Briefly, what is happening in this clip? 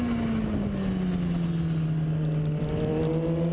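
Suzuki GSX-R sportbike's inline-four engine heard from on board at track speed, its revs repeatedly climbing and falling as it is ridden through corners, over steady wind rush.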